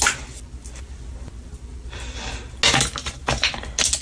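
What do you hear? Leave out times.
Quick light clicks and taps from hands handling cosmetics at close range, such as plastic tubes, caps and rings, in two short runs.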